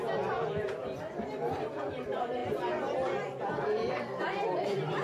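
Many people talking at once, overlapping voices with no single one clear.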